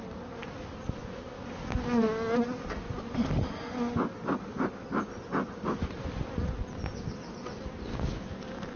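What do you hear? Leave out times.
Honey bees buzzing around an opened hive: a steady hum, with single bees flying close past and their pitch wavering, and scattered knocks and rustles in between. The colony is agitated and defensive, attacking the beekeeper.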